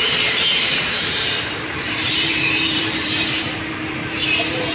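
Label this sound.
machinery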